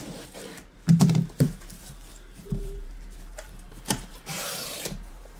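Cardboard rubbing and scraping as a taped cardboard case of trading-card boxes is opened and the boxes are handled, with a few knocks about a second in and again around four seconds, then a long scraping slide.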